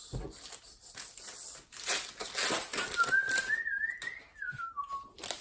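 Plastic trading-card pack wrapper being torn open and crinkled, with a few sharp crackles, followed by a short whistle that wavers upward and then slides down for about two seconds.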